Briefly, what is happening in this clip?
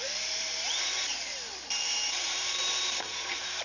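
Cordless drill boring a larger hole through a plastic bottle, in three runs: the motor whine rises in pitch as it spins up and sags again.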